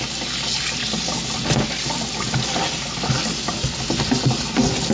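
Tap water running onto raw chicken drumsticks in a plastic colander in a sink, with hands rubbing and turning the pieces under the stream, making small splashes and soft knocks.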